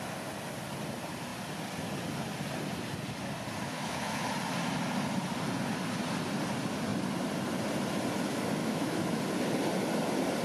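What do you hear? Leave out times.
Heavy storm-swell shore break.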